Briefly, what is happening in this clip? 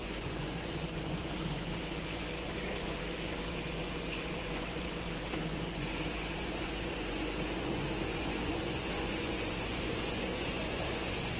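Dual extruder line running steadily: a constant machine drone with an unbroken high-pitched whine over it.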